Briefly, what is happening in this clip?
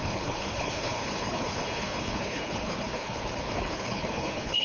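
Steady background noise, an even hiss with low rumble.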